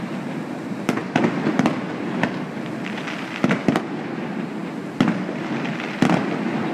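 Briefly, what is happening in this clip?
Fireworks display: shells bursting in a run of sharp bangs, sometimes several in quick succession, over a steady background noise.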